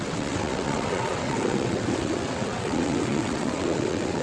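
Wind rushing across the microphone over open sea, with water noise, a steady unbroken rush.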